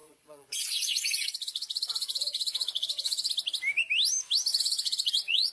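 White-rumped shama singing: a loud, fast run of high repeated notes from about half a second in, turning into rising whistled sweeps near the end.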